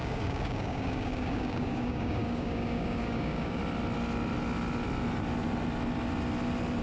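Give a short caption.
Honda CB500 parallel-twin engine heard onboard at track speed under heavy wind rush.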